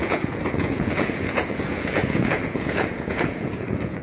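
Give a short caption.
Heavy, continuous fireworks: dense overlapping bangs and crackle from many rockets and firecrackers.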